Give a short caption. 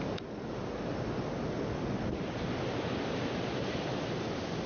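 Surf washing onto a sandy beach, with wind buffeting the microphone, a steady rushing noise.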